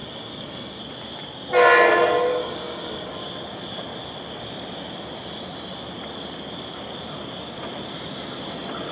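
Bombardier M7A electric multiple-unit train sounding its horn once about one and a half seconds in, a short blast of under a second, then a quieter steady noise as it approaches.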